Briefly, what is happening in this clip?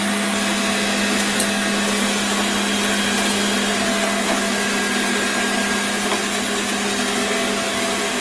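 MOVA Z500 robot vacuum running: a steady whir from its suction fan and brushes with a constant low hum, as it cleans along the edges of a tiled floor.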